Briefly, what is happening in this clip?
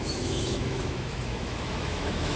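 Steady low rumble of road traffic from the street.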